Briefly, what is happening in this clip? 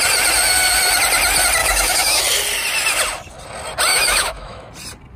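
Electric motor and gearbox of a Radio Shack 4X4 Off Roader RC truck whining as it drives over loose dirt. The pitch rises and falls with the throttle, in several louder bursts.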